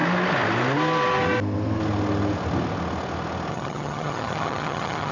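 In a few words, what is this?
gunfire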